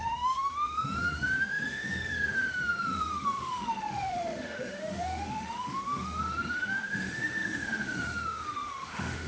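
Emergency vehicle siren, the Civil Defence van's, sounding a slow wail: it rises for about two seconds, falls for about two and a half, rises again and falls, then cuts off near the end.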